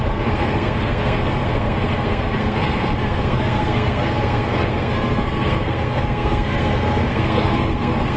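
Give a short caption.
NZR Da class locomotive's EMD 567 diesel engine running steadily under power while hauling its train, heard from on board.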